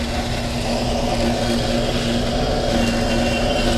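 Electric mixer-grinder running at a steady pitch, its motor whirring as the blade grinds a thick mix of coconut cream, milk, cashews and ice.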